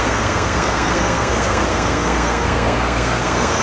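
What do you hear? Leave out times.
Steady road and engine rumble of a moving car heard from inside the cabin, with no voices.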